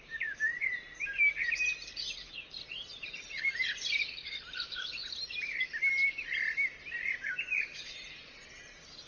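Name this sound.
songbird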